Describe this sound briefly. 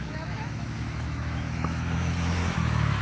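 Motor vehicles, likely motorcycles, passing along a dirt road.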